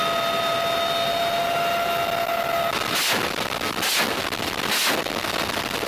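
GAU-17 six-barrel minigun firing several short bursts from about three seconds in, each a brief ripping blast, after a steady noise with a few held tones that cuts off abruptly.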